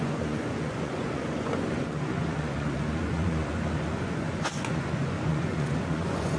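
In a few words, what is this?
air rifle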